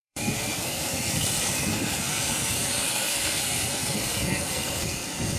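After a brief silence, outdoor wind noise sets in suddenly on the microphone: an uneven low rumble over a steady hiss, recorded beside a steaming hot spring.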